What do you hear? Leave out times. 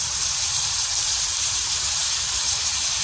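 Potatoes with tomato and onion sizzling in a metal pan over a grill.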